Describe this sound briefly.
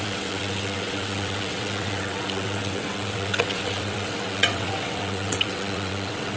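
Samosa patty strips deep-frying in hot oil in a steel pot, a steady sizzling bubble, with a few light clicks of a slotted spoon against the pot.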